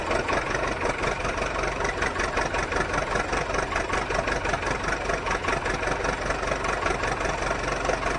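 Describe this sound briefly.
Tractor engine sound, first with a fast, dense chugging.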